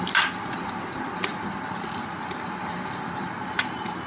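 A plastic Connect 4 disc dropped into the grid, clacking sharply once about a third of a second in, followed by a few faint clicks, over a steady low hum.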